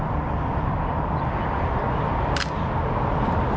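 A 35mm film camera's shutter clicks once, sharply, about two and a half seconds in, over a steady low background noise.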